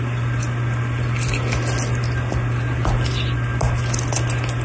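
A few faint, short clicks as the bubbles of a small silicone triple-dimple popper fidget are pushed in with the fingers, the two clearest a little after three seconds in, over a steady low hum.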